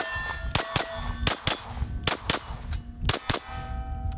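Ruger LC Carbine firing 5.7×28mm rounds in a rapid string of about a dozen shots, with steel targets ringing at several different pitches after the hits. Low wind rumble on the microphone runs underneath.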